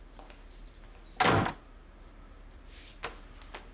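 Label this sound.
door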